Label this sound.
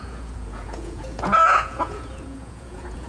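chicken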